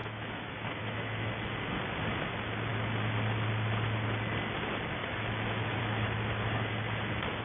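Shortwave radio static on the 3243 kHz channel of the Russian military station 'The Goose': a steady hiss with a low, steady hum underneath, in a pause between spoken message groups.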